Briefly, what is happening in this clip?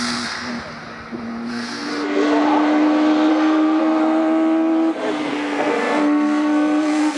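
Race car engines on a hill climb, one car after another, each pulling hard with the pitch climbing through a gear and dropping sharply at each upshift or lift for a bend. The loudest stretch is a high, steady engine note past the two-thirds mark.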